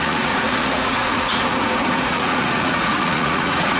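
Steady hum of a VFD-driven water pump, with water flowing through the pipework of a check-valve test loop.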